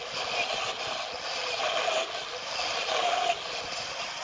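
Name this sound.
wood lathe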